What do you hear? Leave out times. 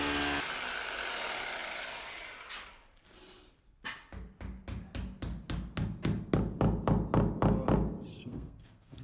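Electric drill boring through a soundproofing panel into the wall.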